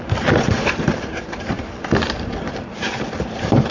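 Cardboard controller box being handled and turned over, with a few sharp knocks and light rustling.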